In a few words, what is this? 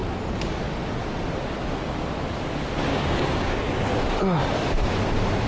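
ocean surf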